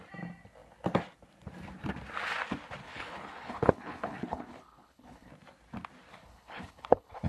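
A few sharp knocks and thumps, with a stretch of rustling about one and a half to three seconds in: handling noise close to the microphone.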